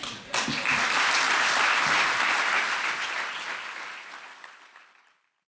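Audience applauding, swelling briefly about a second in and then dying away until it is gone about five seconds in.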